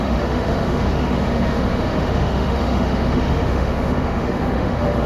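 The rear-mounted engine of a 1999 Mercedes-Benz O405NH bus running steadily, heard from inside the passenger cabin as an even low drone.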